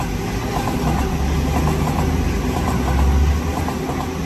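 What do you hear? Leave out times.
Two trains pass one after the other.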